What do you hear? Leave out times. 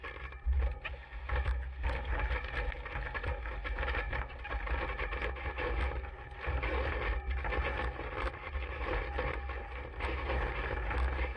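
Road bike rattling and crunching over rough dirt and packed icy snow, heard through the bike-mounted camera.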